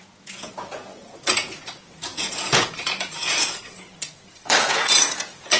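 A spanner and steel steering-box parts clinking and knocking against each other as the steering box of a Land Rover Series One is stripped down in a bench vise, with irregular clicks throughout and several sharp metal knocks in the second half.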